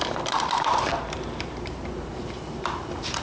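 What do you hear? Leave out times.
Plastic clicks, taps and creaks as a Lexus SC300 tail light's lens and housing are handled and pressed together by gloved hands.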